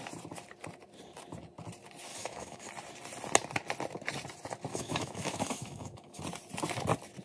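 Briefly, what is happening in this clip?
A creased sheet of letter-size paper being folded and pressed by hand: irregular crinkling and rustling with sharp crackles as the creases are made.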